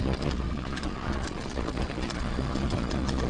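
Mountain bike riding down a trail: a continuous dense rattling and knocking from the bike and tyres over rough ground, with wind rumbling on the microphone.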